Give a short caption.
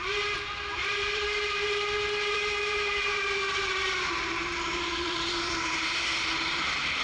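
Norfolk & Western Class Y6 compound articulated steam locomotive, a 2-8-8-2, sounding its chime whistle for a crossing.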